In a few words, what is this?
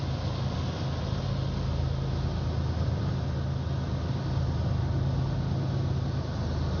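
diesel locomotive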